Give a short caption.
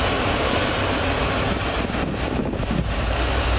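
Arkansas Midland train rolling away down the track, caboose last.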